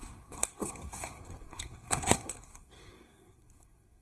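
Scattered clicks and knocks from handling a 1/16 scale RC truck and its parts, the two loudest about two-thirds of a second and about two and a quarter seconds in, dying away after about three seconds.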